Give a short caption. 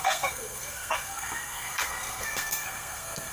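Metal spoon clinking and scraping against a glass soup bowl, a string of sharp single clinks several times over.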